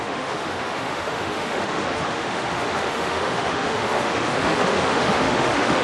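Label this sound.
stream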